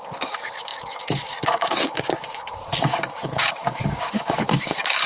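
Irregular small clicks, taps and rustling as hands press a cotton rope into the joint between wood paneling and the ceiling, with a short scraping rustle about five seconds in.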